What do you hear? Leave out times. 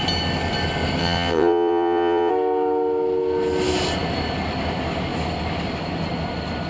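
CN diesel freight locomotive's air horn blowing long, long, short.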